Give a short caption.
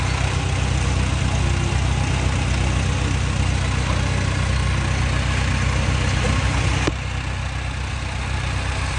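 Diesel engines of heavy earthmoving machinery, a small crawler bulldozer and a dump truck, running steadily at low revs with a deep, even chug.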